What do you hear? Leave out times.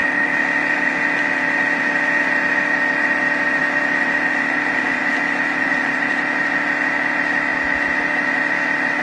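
Thermomix kitchen machine's motor running at a constant speed with a steady high whine.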